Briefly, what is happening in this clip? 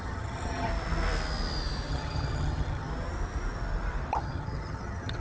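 XK K110S mini RC helicopter flying at a distance: its brushless motor and rotor whine is faint and wavers up and down in pitch as it manoeuvres, over a low wind rumble on the microphone.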